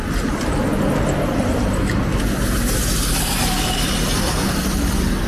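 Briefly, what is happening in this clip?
Road traffic on a city street: cars passing over a steady low rumble of wind on the microphone from cycling.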